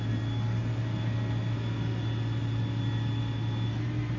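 A vehicle engine idling steadily, a low, even hum that holds one pitch without revving.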